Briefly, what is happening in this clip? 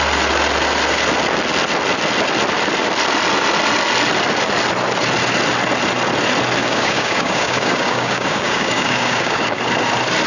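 Honda Super Cub 110's small single-cylinder four-stroke engine running steadily at cruising speed, mixed with wind and road noise.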